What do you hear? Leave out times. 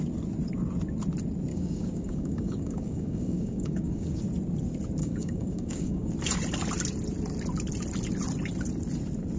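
Lake water trickling and sloshing around a fishing net hauled into a boat by hand, with scattered small clicks over a steady low rumble.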